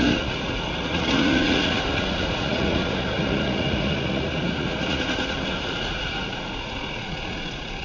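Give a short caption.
Dirt bike engine running and revving up in short bursts while ridden, over a steady rush of wind and road noise.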